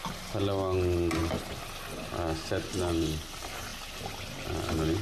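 Sweet potato wedges sizzling as they deep-fry in hot oil in a wok, with a metal slotted spatula stirring them and clicking against the pan once. A voice speaks briefly now and then in the background.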